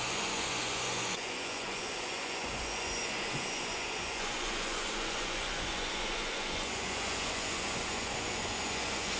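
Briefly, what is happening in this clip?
Elegoo OrangeStorm Giga large-format FDM 3D printer running: a steady whoosh of cooling fans with the print head's motors moving.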